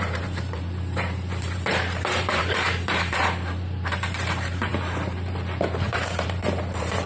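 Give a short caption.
Cat scratching and biting at the edge of a cardboard pizza box, trying to get inside.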